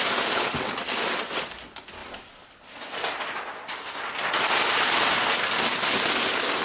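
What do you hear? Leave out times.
Sheets of newsprint packing paper being crumpled and stuffed by hand into a cardboard box around a bubble-wrapped item: a loud, continuous crackling rustle in two long spells.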